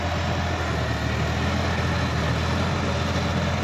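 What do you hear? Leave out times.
Sonalika DI-50 RX tractor's diesel engine running steadily as it works through a flooded, muddy paddy field.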